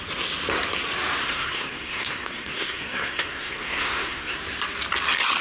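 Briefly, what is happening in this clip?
A trowel scraping and smoothing wet cement over the oven, an irregular run of short scratches and scrapes.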